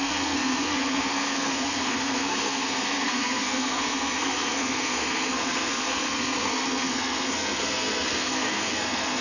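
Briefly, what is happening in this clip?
Vapor blasting gun spraying a compressed-air blast of water-and-abrasive slurry inside a blast cabinet, cleaning a plastic carburetor choke lever.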